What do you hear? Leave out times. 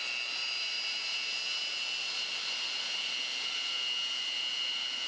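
Air Force One's jet engines, on a Boeing 707-based VC-137, running on the ground with a steady high whine as the plane readies to taxi.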